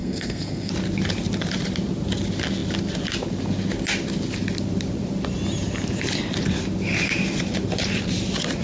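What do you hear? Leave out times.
Sheet of gold-and-white origami paper being folded and creased by hand: soft crinkling with scattered sharp crackles and snaps.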